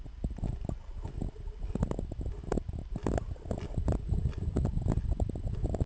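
Handling noise on a waterproof camera: a heavy low rumble with many irregular knocks, cutting off suddenly near the end.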